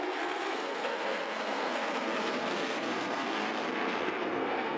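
An F-22A Raptor's twin Pratt & Whitney F119 turbofan jet engines give a loud, steady roar as the fighter flies away.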